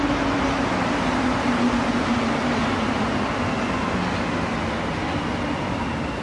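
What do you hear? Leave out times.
A rubber-tyred Montreal metro train running into the station: a loud, steady rumble with a motor whine that falls slowly in pitch as the train slows along the platform.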